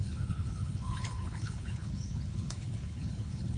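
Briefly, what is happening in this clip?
A few short, faint bird chirps over a steady low rumble, with scattered small clicks.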